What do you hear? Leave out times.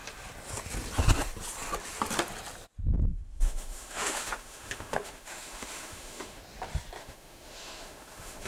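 Hands opening a cardboard shipping box and handling the packing inside: flaps rustling and scraping, with scattered taps and knocks.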